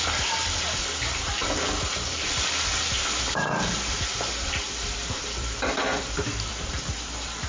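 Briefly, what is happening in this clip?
Fish frying in hot oil in a steel kadai, a steady sizzle.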